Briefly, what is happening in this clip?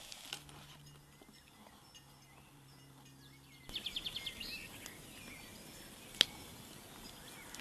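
Outdoor ambience with birds calling now and then in short trills. A few single sharp knocks come at wide intervals.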